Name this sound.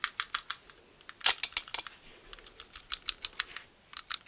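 toy hair dryer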